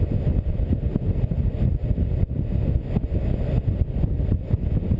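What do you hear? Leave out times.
Steady low wind noise buffeting the microphone of a tank-mounted camera on a BMW K1600GTL touring motorcycle under way. The bike's inline-six engine and tyre noise run beneath it.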